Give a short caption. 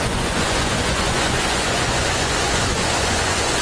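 Steady rush of water falling down the walls of the 9/11 Memorial reflecting pool, a large fountain waterfall.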